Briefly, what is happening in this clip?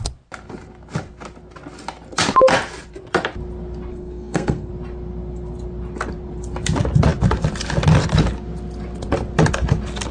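Kitchen handling sounds: glass and plastic food containers and lids knocked and set down on a countertop, food tipped into a plastic tub, and a plastic punnet crinkling.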